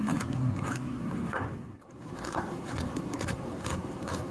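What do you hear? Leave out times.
Kitchen knife chopping shelled pumpkin seeds on a wooden cutting board.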